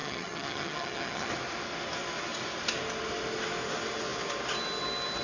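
Office multifunction copier running steadily while printing a copy, with a few faint clicks of the paper path as the sheet is fed through to the output tray.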